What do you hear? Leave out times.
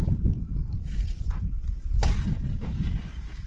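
Masonry work: a shovel scraping and turning wet mortar, with many short scrapes and knocks over a steady low rumble.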